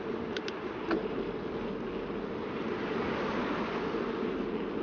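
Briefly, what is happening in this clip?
Steady road and wind noise while riding along a road.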